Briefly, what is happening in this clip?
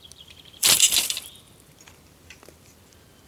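Folding pruning saws tossed one after another onto mossy ground.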